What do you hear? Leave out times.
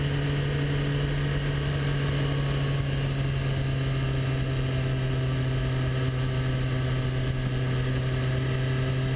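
Motorcycle engine running at steady cruising speed on the road, heard from on board, with a steady rush of wind and road noise.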